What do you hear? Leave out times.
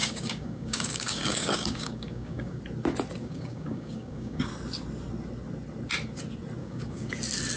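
Small plastic clicks and taps from handling diamond-painting supplies: drill containers and the round coaster being moved about on the table.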